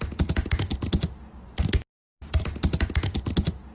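Typing on a computer keyboard: quick runs of sharp keystrokes, with a short break about halfway through.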